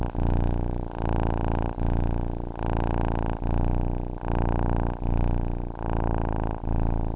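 Domestic cat purring close up, a continuous low rumble that swells and dips with each breath, just over one breath a second.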